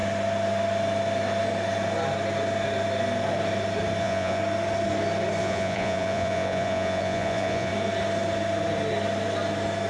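Single-phase capacitor induction motor running steadily: a constant low electrical hum with a steady higher whine above it.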